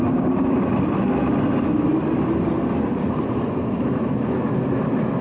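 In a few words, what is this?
electric train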